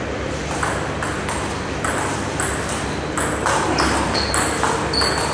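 Table tennis rally: the ball clicking off the bats and the table in quick alternation, about two hits a second, starting about half a second in.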